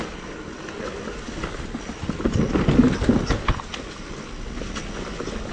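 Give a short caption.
Mountain bike riding down a rough trail: tyres rolling over dirt and stones, with irregular knocks and rattles from the bike over the bumps.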